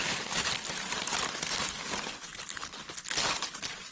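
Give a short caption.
Dry fallen leaves crackling and rustling in irregular bursts as gloved hands brush the leaf litter aside and dig a mushroom out of the ground.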